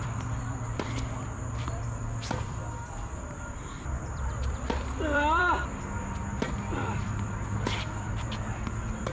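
Tennis balls struck by racquets and bouncing on a hard court in a rally: about six sharp pops a second or two apart, two of them loud and near, the others fainter, over a steady low hum.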